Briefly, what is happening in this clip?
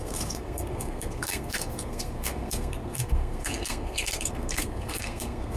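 Long fingernails clicking and tapping against one another in quick, irregular sharp clicks, with one louder click late on.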